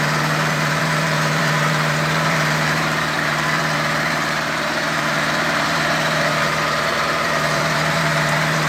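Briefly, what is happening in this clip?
Zetor tractor's four-cylinder diesel engine running steadily, heard from inside the cab.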